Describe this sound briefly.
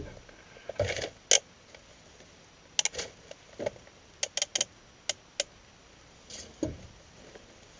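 Handling noise from hands working at a PVC furnace flue pipe joint: scattered sharp clicks and light knocks.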